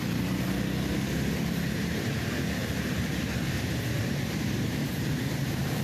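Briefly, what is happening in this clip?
Heavy rain and traffic on a wet city street: a steady, loud rush of rain with the low rumble of engines and tyres on the wet road beneath it.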